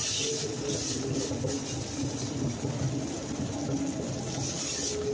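Plastic spatula stirring and scraping semolina around a nonstick pot as it roasts in oil on a low flame: soft, continuous scraping and rustling.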